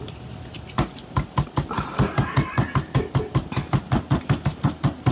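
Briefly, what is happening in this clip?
Bingo dauber bottle dabbed quickly onto paper.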